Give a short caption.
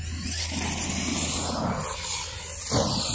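Pro-Line Pro-MT 4x4 RC truck's brushless electric motor whining up and down in pitch as it is driven hard over dirt, with tyre and chassis noise.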